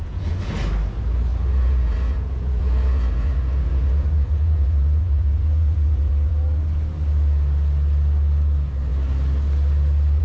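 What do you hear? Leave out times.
Vaporetto water bus running under way, a steady deep engine rumble.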